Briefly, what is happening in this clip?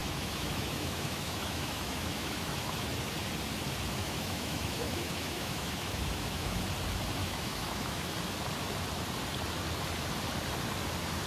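Water pouring and splashing steadily from the spouts of a pool's water-play structure into shallow water.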